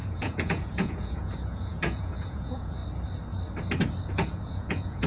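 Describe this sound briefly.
Chickens pecking near the camera: irregular sharp taps and clicks, sometimes several close together, over a steady low hum and a faint steady high whine.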